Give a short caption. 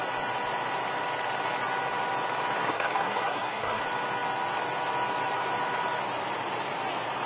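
A motor runs steadily, a constant whine over a noisy hum.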